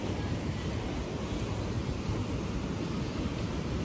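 Ocean surf breaking and washing up a sandy beach: a steady rushing noise with a deep rumble underneath.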